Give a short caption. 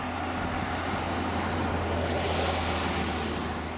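Piper PA-31T Cheyenne II twin turboprop, with Pratt & Whitney PT6A engines, flying past on approach.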